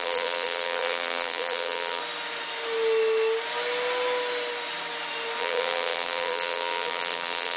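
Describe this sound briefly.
Dremel-style rotary tool with a small diamond cutoff disc, just up to speed and running with a steady high whine as a tungsten welding electrode is ground to a point against the disc. Its pitch sags briefly several times, as the tool is loaded by the tungsten pressed against the disc.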